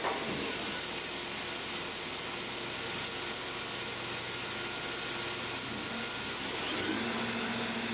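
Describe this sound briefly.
Star SA-16R Swiss-type CNC lathe running.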